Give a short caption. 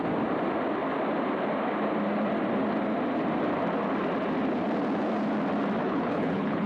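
Avro Vulcan XH558 jet bomber's four Olympus turbojets.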